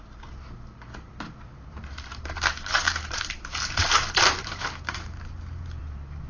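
A foil trading-card pack wrapper being torn open and crinkled, a few seconds of crackly rustling that peaks about halfway through.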